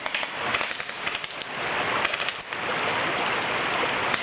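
Crackling, rustling noise with many small irregular clicks, the sound of handling and movement on a camcorder's microphone outdoors.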